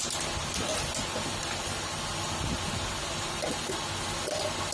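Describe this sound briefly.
Scattered light clicks and knocks of small motor parts and a plastic tub lid being handled and set down on a bench, a few with a short ring, over a steady background hum.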